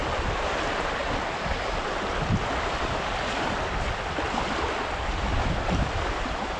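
Small waves lapping steadily on a sandy bay shore, with a couple of low wind bumps on the microphone.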